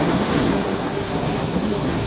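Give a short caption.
Atlantic Ocean surf washing onto a sandy beach: a continuous rush of waves that slowly swells and eases.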